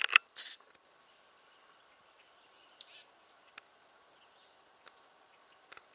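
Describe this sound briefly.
American goldfinches chirping and twittering.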